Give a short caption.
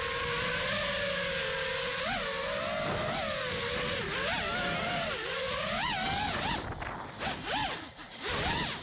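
Brushless motors and propellers of a 5-inch FPV freestyle quadcopter (Hyperlite 2207.5 2550 kV motors, Gemfan 5-inch props) whining, heard from the on-board GoPro with wind hiss. The pitch holds steady.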